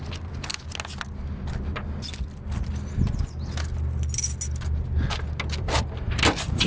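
A bunch of keys jangling and clinking in hand, repeatedly and unevenly, over the steady low hum of an idling engine.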